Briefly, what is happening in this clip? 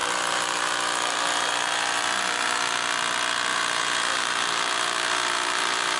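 Corded rotary hammer running steadily with its bit hammering into a stone cornerstone.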